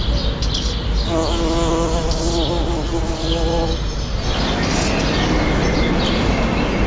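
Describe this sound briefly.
Outdoor ambience: scattered short bird chirps over a steady low rumble.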